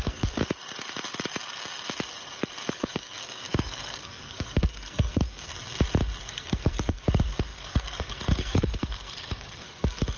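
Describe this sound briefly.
Stick (SMAW) welding arc burning a cellulose-coated pipeline rod on steel pipe.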